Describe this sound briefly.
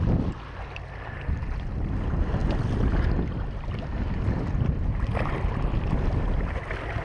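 Wind buffeting a GoPro's microphone: a heavy, uneven low rumble that rises and falls with the gusts, with a few short knocks and rustles as the wearer moves.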